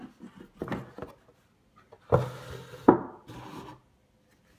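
Rigid cardboard gift box lid being pulled off its base, a dry rubbing scrape of card on card, with two sharp knocks less than a second apart a little over two seconds in.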